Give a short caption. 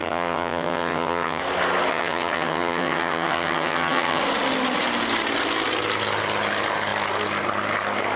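De Havilland Mosquito's twin Rolls-Royce Merlin V12 engines running in a display pass.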